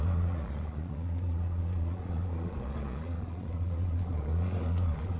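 Land Rover Discovery SUV's engine running as it rolls slowly along a dirt forest track, a low rumble that swells briefly about four and a half seconds in.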